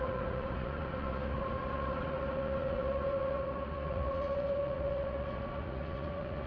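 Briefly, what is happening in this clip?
Leyland Lynx single-deck bus heard from inside the saloon while under way: a dense engine and road rumble with a steady whine that sags slightly.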